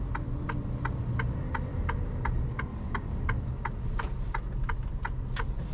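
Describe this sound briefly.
Mercedes Actros truck running on the road, a steady low rumble heard from inside the cab.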